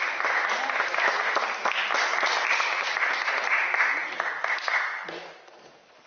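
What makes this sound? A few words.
applause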